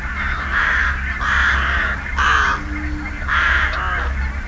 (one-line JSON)
{"title": "Dumfries, UK - covid soundscape ...", "date": "2022-01-30 07:56:00", "description": "covid soundscape ... dummy head with in ear binaural luhd mics to olympus ls 14 ... folly pond ... bird calls from ... rook ... jackdaw ... crow ... wigeon ... whooper ... mute swans ... barnacle ... canada ... pink-footed geese ... teal ... mallard ... wren ... chaffinch ... pheasant ... unattended extended time edited recording ... background noise ...", "latitude": "54.98", "longitude": "-3.48", "altitude": "8", "timezone": "Europe/London"}